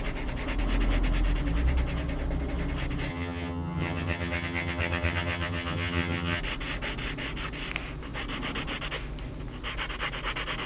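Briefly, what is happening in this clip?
Faber-Castell Polychromos coloured pencil scratching across a colouring-book page in quick, short shading strokes, with brief pauses between runs.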